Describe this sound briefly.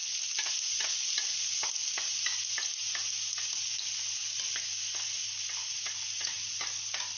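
Chopped onion hitting hot olive oil in a frying pan.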